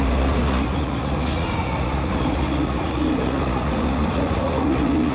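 Heavy diesel bus running, its low engine rumble dropping off about half a second in, followed by a short hiss of compressed air from the air brakes.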